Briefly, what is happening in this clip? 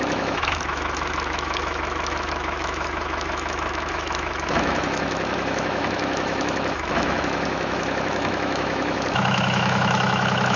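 A motor running steadily, like a small engine idling, its pitch and tone changing abruptly several times.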